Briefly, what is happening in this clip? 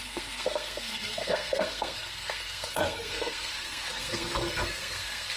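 Squid with an onion, garlic and chilli mix sizzling steadily in a frying pan hot enough to sizzle on contact. A spatula taps and scrapes against a stainless steel bowl.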